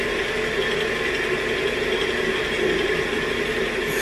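Steady, even background hum with a constant drone and no distinct strokes or clicks, like a fan or appliance running in the room.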